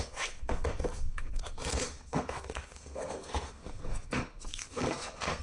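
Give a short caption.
Crinkling of plastic shrink wrap and irregular light clacks of hard plastic card cases being handled on a tabletop.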